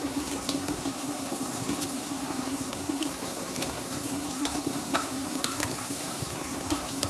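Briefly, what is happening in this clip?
Battered chicken pieces deep-frying in hot oil: a steady bubbling sizzle with scattered sharp pops and crackles, over a steady low hum.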